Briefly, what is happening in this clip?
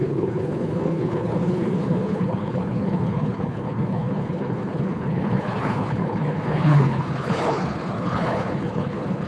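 A 2003 Toyota Camry's engine and road noise heard from inside the cabin while driving.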